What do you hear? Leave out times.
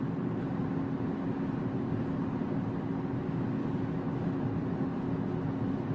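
Car cruising at motorway speed, heard from inside the cabin: steady tyre and road rumble under a constant engine hum.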